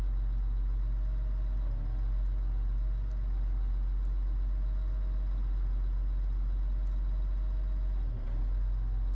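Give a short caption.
A heavy engine running at a steady idle.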